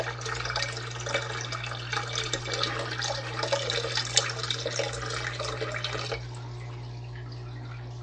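Water poured from a jug into a partly filled tank, splashing steadily until it stops about six seconds in. A steady low hum runs underneath.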